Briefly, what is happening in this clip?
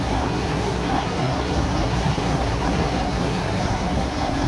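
Steady road and tyre noise with a low engine hum, heard from inside a moving car's cabin.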